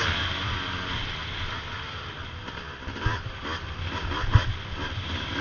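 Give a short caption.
A Suzuki RM250 two-stroke motocross engine, heard from the bike itself, revving hard and backing off as it is ridden around a dirt track.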